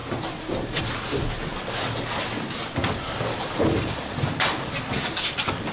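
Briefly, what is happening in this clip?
Soldiers' boots stepping slowly on a concrete floor, with the clatter of carried gear and rifles.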